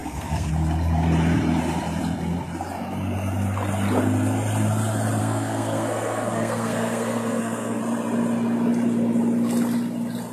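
Jet ski engine running at speed across the water, a steady drone that steps up in pitch about two and a half seconds in and then holds, over a hiss of water spray.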